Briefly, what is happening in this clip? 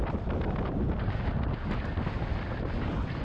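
Strong wind rushing and buffeting on the microphone while the bicycle rides at speed. The rush is loud and steady, with constant ragged crackle from gusts hitting the mic.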